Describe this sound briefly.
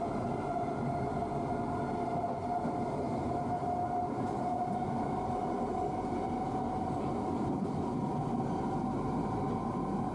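London Underground 1973 Stock train on the Piccadilly line running at speed, heard from inside the carriage.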